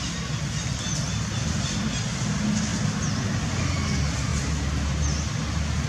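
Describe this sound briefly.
Outdoor background noise: a steady low rumble under an even hiss, with faint high bird chirps now and then.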